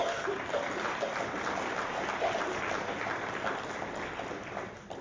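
Audience applauding: many hands clapping together in a dense, even patter that starts almost at once and dies away near the end.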